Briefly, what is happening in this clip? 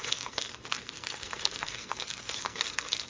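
Wooden chopsticks whipping natto fast in its white foam tray: a rapid run of scratchy clicks and crinkling against the container.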